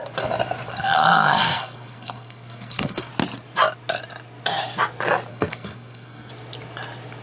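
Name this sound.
burp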